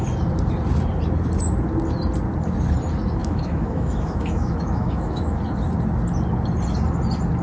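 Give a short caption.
Small songbirds chirping and chipping on and off.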